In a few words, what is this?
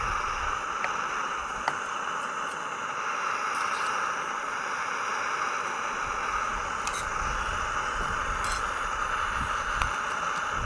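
camping stove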